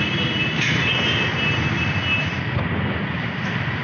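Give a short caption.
Outdoor background noise: a steady low rumble of distant road traffic.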